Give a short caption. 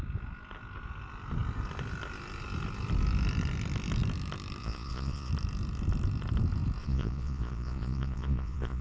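Traffic noise heard from a moving vehicle on a city road.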